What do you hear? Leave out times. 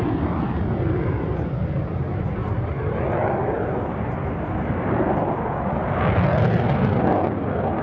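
Royal Danish Air Force F-16AM Fighting Falcon's Pratt & Whitney F100 turbofan running at high power as the jet manoeuvres overhead: a loud, continuous jet roar.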